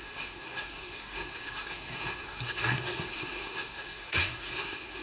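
Plastic clips of a Dell Latitude E7250 laptop's keyboard bezel snapping free as it is pried off by hand: a faint click about three seconds in, a sharp snap about four seconds in, and a quick double snap near the end.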